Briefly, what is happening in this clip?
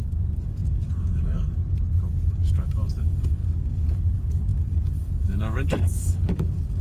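Car driving slowly along a narrow lane, heard from inside the cabin: a steady low rumble of engine and tyres, with a few light clicks and rattles.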